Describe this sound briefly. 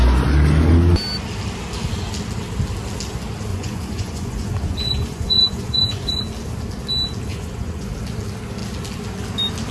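Gas pump keypad beeping.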